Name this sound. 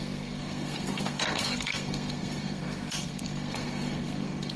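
handling clicks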